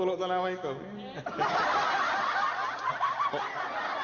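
A voice with drawn-out, gliding pitch, then from about one and a half seconds in, a dense noisy stretch of snickering laughter and chatter.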